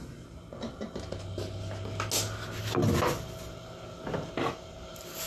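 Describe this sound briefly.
Kitchen clatter: a series of knocks and clunks of things being handled and set down at the counter.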